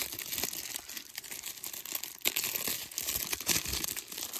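Plastic shrink wrap being torn and peeled off a VHS tape, an irregular run of crinkling and crackling with a few soft thumps of handling.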